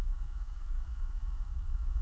Atkočiškės, Lithuania, abandoned swing
former children house and some abandoned metallic swings from soviet era. I placed contact mics on the chaind holding the chair. absolutelly windless evening. but still - the microphes are immersing us into this silence of the object that is no silent...LOW FREQUENCIES
13 August, 18:30